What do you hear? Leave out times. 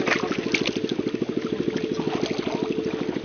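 Small engine running steadily with a fast, even beat.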